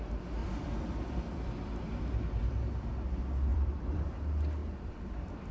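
Wind buffeting the microphone: an uneven low rumble that swells and eases, loudest about three and a half to four and a half seconds in.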